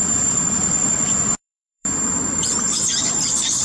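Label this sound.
monkey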